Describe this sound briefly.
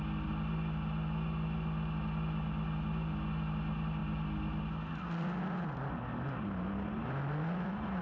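Rallycross buggy engine heard from on board: idling steadily.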